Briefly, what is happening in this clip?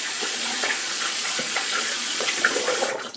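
Water running from a bathroom sink tap as hands are rinsed under it.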